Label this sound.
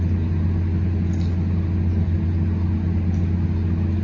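marching boots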